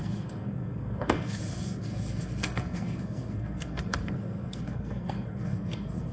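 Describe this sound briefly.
Stationery being handled on a desk: scattered short taps, clicks and crinkles as markers and a spiral notebook are moved.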